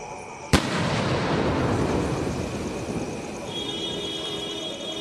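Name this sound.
firework shell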